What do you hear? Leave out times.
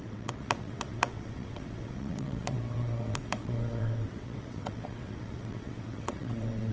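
Buttons on a Manitowoc Indigo ice machine's control-panel keypad being pressed to step through the menus.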